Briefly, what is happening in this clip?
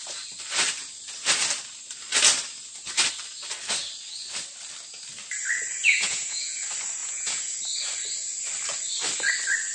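Rainforest sounds.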